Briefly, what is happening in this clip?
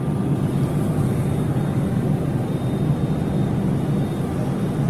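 Motorcycle engines running and tyres hissing on a rain-soaked road as a police motorbike escort passes, over steady traffic noise.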